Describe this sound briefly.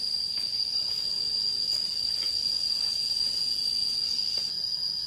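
Insects trilling in one steady high-pitched note.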